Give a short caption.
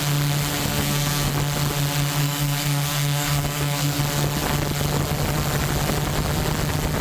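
HMF U580 quadcopter's Gartt 3508 brushless motors and propellers droning steadily under flight, heard from the onboard camera, with a noisy hiss of air over the microphone.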